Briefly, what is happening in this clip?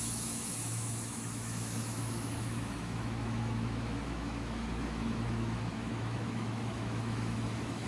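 Electric commuter train standing at the platform with its onboard equipment humming steadily.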